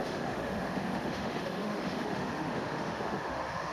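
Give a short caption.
Tatra trams running along the track: a steady rumble and rattle of steel wheels on rails, with clickety-clack over rail joints. A faint rising whine comes in late on.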